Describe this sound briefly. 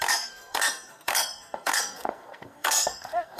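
Rapid gunshots from two cowboy-action shooters' rifles, each ringing off a struck steel target with a bright metallic clang.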